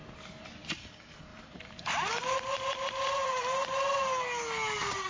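A foam dart blaster's flywheels rev up with a rising whine about two seconds in, then hold a steady whine through a rapid string of shots, each a sharp click. Near the end the motors wind down with a falling whine. A single sharp click comes about a second in.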